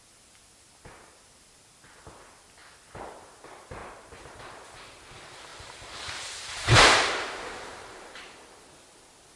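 A tree cracking and falling: several sharp snaps over a few seconds, a swelling rush, then one loud crash about six and a half seconds in that dies away over a couple of seconds.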